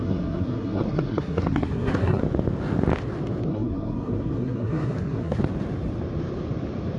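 Steady beach ambience of surf and wind rumbling on the microphone, with a cluster of rustles and clicks from a pair of sunglasses and clothing being handled close to the microphone, mostly in the first half.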